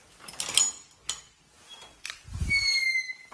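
A door being handled: a thump, a few sharp clicks, then another thump about two and a half seconds in, followed by a short high squeak that slides slightly down in pitch.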